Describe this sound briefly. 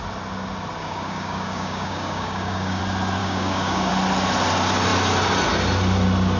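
Class 158 diesel multiple unit pulling away and passing close by, its underfloor Cummins diesel engines running under power with a steady low drone over wheel and rail noise.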